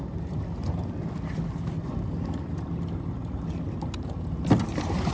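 Boat motor running steadily at trolling speed, a low even hum under wind and water noise. A single sharp knock about four and a half seconds in.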